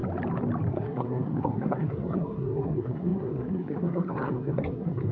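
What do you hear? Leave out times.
Aquarium water bubbling and gurgling over a steady low rumble, with small bubble pops scattered throughout.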